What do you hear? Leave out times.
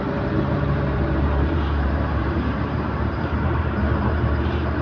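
Güleryüz Cobra GD-272 city bus running.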